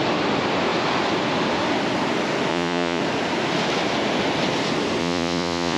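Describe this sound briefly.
Ocean surf breaking and washing up a sand beach: a steady rushing noise.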